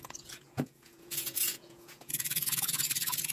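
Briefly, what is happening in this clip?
Metal fork beating raw eggs in a ceramic bowl.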